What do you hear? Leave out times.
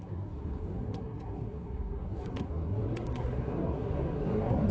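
Car engine and road rumble heard from inside the cabin.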